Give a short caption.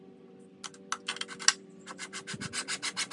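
Cordless drill with a square-drive bit driving heavy-duty screws through a metal mounting bracket into the wall. The motor runs in several bursts with a rapid rasping, clicking rhythm as the screws bite and tighten down.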